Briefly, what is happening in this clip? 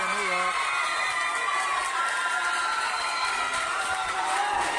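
Ringside crowd shouting and cheering, many voices at once and steady throughout.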